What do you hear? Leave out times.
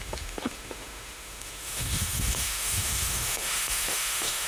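Onions and spices sizzling in hot oil in an iron kadai while ginger-garlic paste is stirred in, the metal spatula scraping and clicking against the pan.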